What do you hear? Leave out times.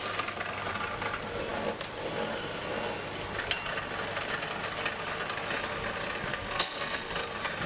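Electric motor and gearbox of a small copper wire stripping machine running steadily while insulated wire is fed through its blades.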